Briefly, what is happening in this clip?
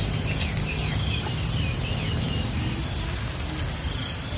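Outdoor ambience: a steady high insect drone over a low rumble.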